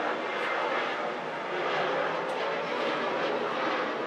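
Boeing 737 airliner climbing out after takeoff, its twin jet engines at climb power: a loud, steady rush of jet noise that grows slightly louder toward the end.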